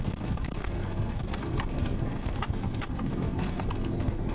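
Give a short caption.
Fire truck driving along a road, heard from inside the cab: the diesel engine and tyre noise run steadily under a constant clatter of rattling and knocking cab fittings.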